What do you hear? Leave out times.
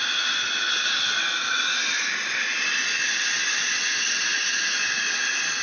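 Dental instrument working in the patient's mouth, giving a steady hiss with faint whistling tones.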